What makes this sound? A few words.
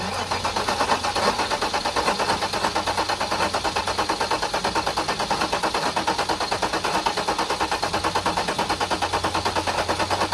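car engine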